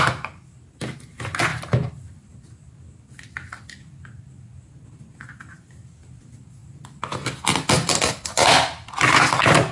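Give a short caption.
Plastic toy fruit and vegetables being handled and cut apart with a plastic toy knife on a plastic cutting board. Their Velcro-joined halves tear and crackle in three spells of rapid clicking, with plastic pieces knocking together.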